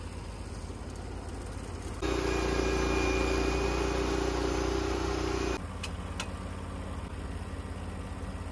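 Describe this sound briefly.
Norwood portable bandsaw mill's gas engine and band blade running at high speed.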